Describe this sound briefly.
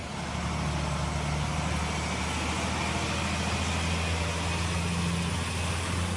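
Heavy-haulage lorry's diesel engine running at low revs as it pulls a long trailer slowly past.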